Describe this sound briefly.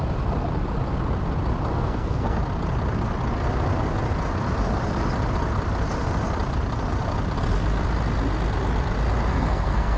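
Car driving on a city road: a steady rumble of road and wind noise.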